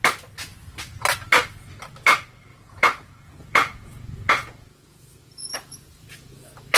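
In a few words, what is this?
knocking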